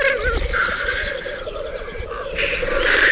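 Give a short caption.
Wild animal calls: a low, rapid rattle runs under a series of higher chirping calls.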